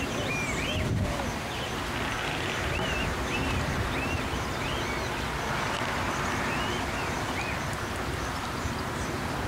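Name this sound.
birds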